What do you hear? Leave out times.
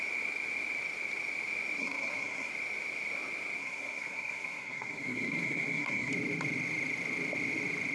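Steady insect chorus, crickets trilling at one high pitch.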